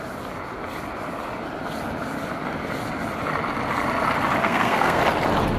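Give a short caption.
A car drives slowly past at close range.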